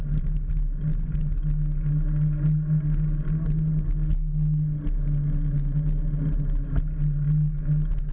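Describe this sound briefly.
Steady low rumble of wind and road vibration picked up by a camera mounted on a bicycle's handlebars while riding on asphalt.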